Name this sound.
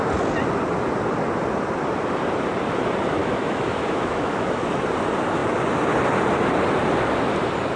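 surf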